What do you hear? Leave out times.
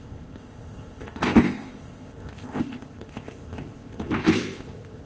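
An LS2 Valiant II flip-over helmet's chin bar and visor being swung and latched by hand.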